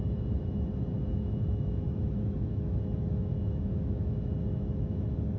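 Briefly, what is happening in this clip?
Cabin noise of an Embraer 175 in the climb after takeoff, heard inside the cabin next to the wing: a steady, loud rumble of the GE CF34 turbofans and the airflow, with a steady hum and a faint high whine running over it.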